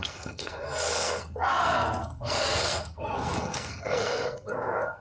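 A person breathing hard through the open mouth, a run of about six noisy gasps in quick succession: the reaction to the burn of 2x-spicy Korean hot noodles.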